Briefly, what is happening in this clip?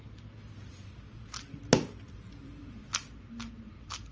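MoYu Weilong GTS 2M speed cube being turned by hand, its plastic layers clicking as they snap into place at irregular intervals.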